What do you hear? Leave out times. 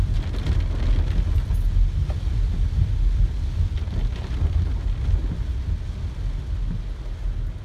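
A car driving through heavy rain on flooded streets, heard from inside the cabin: a steady low rumble of the car.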